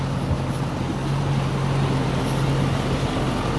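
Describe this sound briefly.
Kubota M6040SU tractor's four-cylinder diesel engine running steadily under load as the tractor pushes through deep mud, with mud and water churning around its tyres.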